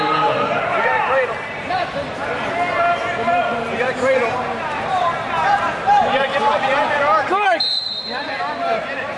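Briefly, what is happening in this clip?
Babble of many voices echoing in a large arena hall, with no single clear speaker. About nine short high-pitched tones come and go at irregular moments.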